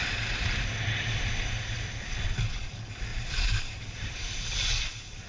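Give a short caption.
Skis carving on packed piste snow in quick successive turns: a scraping hiss that surges with each turn, over a steady low rumble of wind on the microphone.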